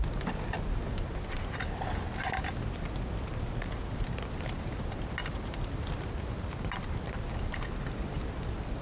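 A few light clinks and taps of a spoon and utensils against a metal cooking pot and frying pan, the loudest a short cluster about two and a half seconds in, then single clicks near the end, over a steady low background.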